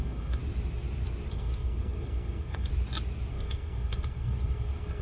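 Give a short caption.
Sparse, faint, irregular small clicks and taps as fingers thread the laptop's small metal SSD mounting standoff in by hand, over a low steady hum.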